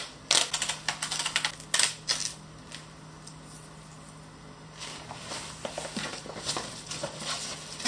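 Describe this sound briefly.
Tissue paper and a paper mailer bag rustling and crinkling as clothes are unpacked and handled, in irregular bursts with short pauses, over a steady low hum.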